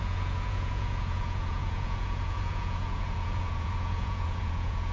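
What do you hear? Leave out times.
Cabin noise of an Embraer Tupi single-engine piston airplane on landing: the engine running at low power with airflow noise as the plane slows from about 135 to 90 km/h on touchdown and rollout.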